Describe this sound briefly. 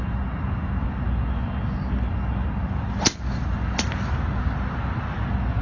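Steady outdoor noise with a low rumble, broken by a few sharp clicks.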